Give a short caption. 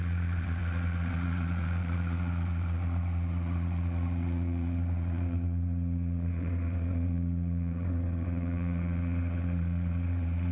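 Lycoming piston engine and propeller of an aerobatic monoplane running steadily at an even pitch in flight, with air rushing past a wing-mounted camera.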